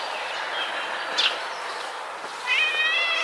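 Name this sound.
cat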